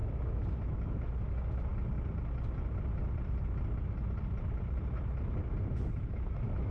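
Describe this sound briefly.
MAN LE280B 4x4 truck's diesel engine running as the truck is driven, its pitch shifting with engine speed.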